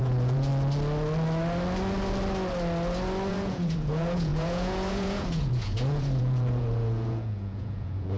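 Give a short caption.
Folkrace car engine heard from inside the cabin at racing speed, its revs climbing and falling over and over.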